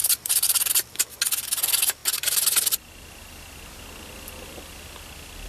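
Small piece of sandpaper rubbed in quick, scratchy strokes against the end of a small white stick, roughing up its edges. The rubbing stops about two and a half seconds in.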